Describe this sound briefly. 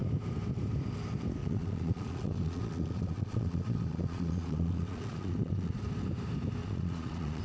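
Diesel engine of a small crawler bulldozer running steadily as it trims coal cargo in a ship's hold.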